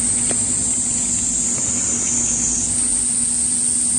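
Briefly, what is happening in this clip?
Steady high-pitched drone of cicadas singing.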